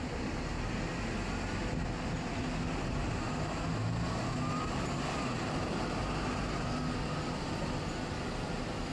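City street ambience: a steady rumble of traffic from passing vehicles.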